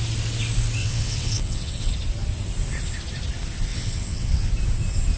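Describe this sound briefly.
Outdoor ambience of birds calling.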